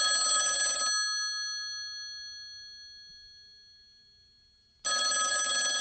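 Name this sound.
telephone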